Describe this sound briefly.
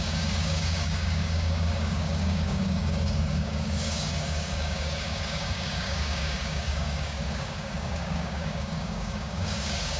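Batter-coated potato slices deep-frying in hot cooking oil: a steady hissing sizzle that swells louder several times.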